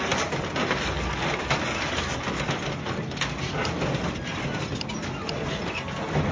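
Industrial shredder's rotating hooked cutter blades grinding and crunching material, with many sharp metallic clicks and cracks over a steady mechanical rumble. The sound cuts off suddenly near the end.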